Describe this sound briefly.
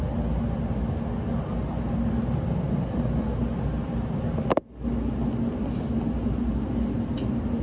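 Inside the cabin of an N700A Shinkansen train rolling slowly into a station platform: a steady low rumble.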